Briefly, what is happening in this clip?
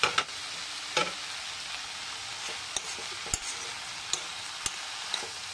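Vegetables sizzling in a kadhai while being stirred with a steel spoon, which clacks and scrapes against the pan.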